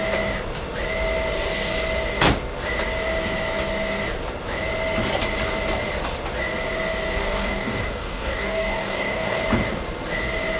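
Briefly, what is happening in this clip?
Wide-format inkjet printer running.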